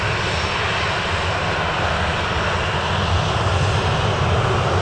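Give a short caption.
Boeing 737-800's CFM56-7B turbofan engines running steadily at taxi power as the airliner rolls slowly along the taxiway: a continuous jet roar and whine.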